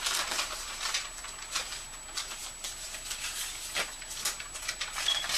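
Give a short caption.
Paper rustling and shuffling as handwritten letters, cards and envelopes are picked up, flipped through and sorted by hand: irregular crackly rustles and flicks.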